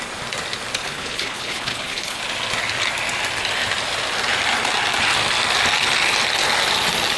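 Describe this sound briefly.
HO-scale model train running on sectional track: a steady rolling rattle of wheels on rails with scattered clicks at the rail joints.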